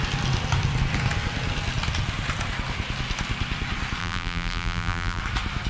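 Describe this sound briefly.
Model of a DB Class 628 (VT628) diesel railcar running on a model railway layout.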